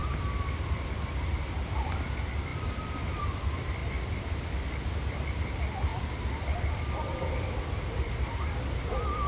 Soundscapes > Nature
Frogs, coyotes, dogs full moon 02/15/2022
Frogs and dogs and coyotes- perfect full moon night
dogs, field-recording, coyotes-full-moon